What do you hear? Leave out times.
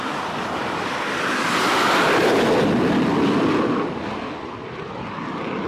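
T-45 Goshawk jet trainer's turbofan engine running at high power. It swells loud and fades several times.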